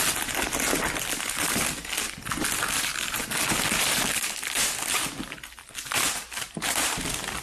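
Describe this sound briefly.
Plastic packaging crinkling and rustling as a tablet case is slid out of its clear plastic sleeve over a cardboard box, with irregular light clicks and knocks from handling.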